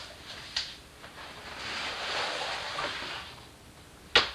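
Cardboard box of an upholstery kit being handled and its cover pieces slid out, a long rustling of material against cardboard in the middle, with a few light clicks before and one sharp knock near the end.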